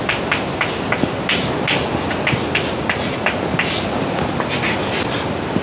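Chalk writing on a chalkboard: faint, irregular taps and clicks of the chalk against the board, about three a second.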